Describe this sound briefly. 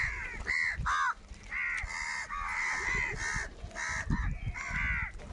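A flock of house crows cawing constantly, many harsh calls overlapping as they squabble over food.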